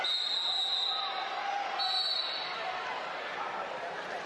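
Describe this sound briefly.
Wrestling referee's whistle, two short steady blasts.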